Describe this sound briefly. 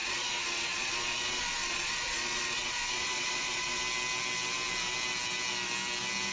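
Handheld rotary tool spinning a small abrasive polishing wheel, running with a steady high whine and hiss as it grinds and polishes the aluminium body of a hand tyre pump.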